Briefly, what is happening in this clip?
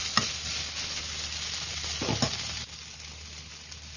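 Spaghetti, broccoli and chicken sizzling in a hot nonstick pan as they are tossed with metal tongs.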